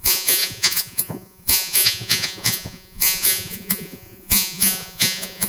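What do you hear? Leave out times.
Long-handled ratchet and socket clicking as nuts are run down onto ARP main-cap studs on a Nissan RB engine block.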